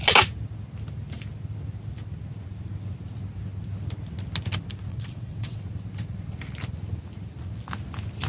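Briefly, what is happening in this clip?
Adhesive tape ripped off a roll in short pulls, a handful of times with long pauses between, along with small snips and handling sounds as the strips are cut with scissors.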